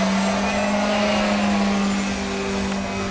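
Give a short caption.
Electric motor and propeller of a 65-inch U Can Do 3D RC plane droning in flight at steady throttle.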